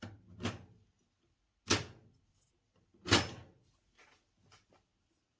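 Long-arm hand riv nut setter being worked on a sheet-steel tool chest to set a rivet nut: a run of sharp metallic clunks, three loud ones a little over a second apart, with lighter clicks before and after.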